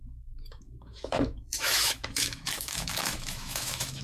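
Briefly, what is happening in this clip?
Plastic shrink wrap being torn and crinkled off a sealed trading-card hobby box.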